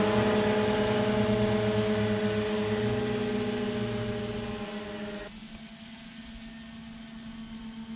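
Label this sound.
model hovercraft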